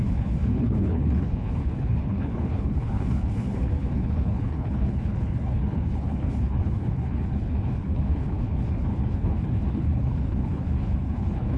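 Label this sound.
train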